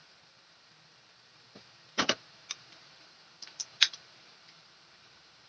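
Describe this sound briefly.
Metal spatula knocking and scraping against an aluminium wok while stirring a thin sauce.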